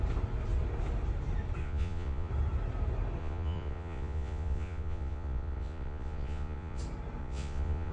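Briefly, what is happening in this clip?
Cabin noise inside a moving MAN NL323F city bus.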